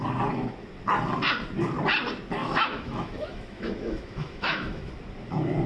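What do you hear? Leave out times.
Rajapalayam and Labrador puppies play-fighting, giving a string of short barks.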